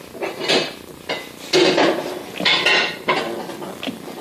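Metal clinks and clanks from the hand controls of a South Bend 9-inch lathe as they are worked by hand: the cross-feed ball crank and the carriage handwheel. It is a string of sharp metallic knocks, the loudest about two and three seconds in.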